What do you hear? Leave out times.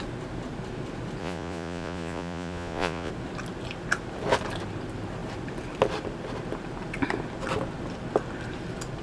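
Close-miked eating of sausage and pepperoni pizza: scattered mouth clicks and chewing.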